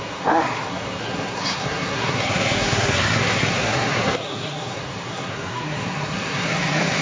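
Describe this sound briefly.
Road traffic: cars passing one after another, each swelling and fading over a steady engine hum.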